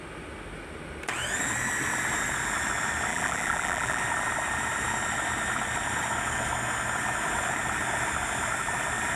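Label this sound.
blender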